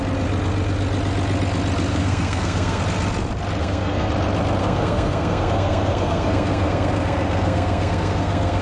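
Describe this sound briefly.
Minneapolis-Moline A4T-1600 tractor engine being started.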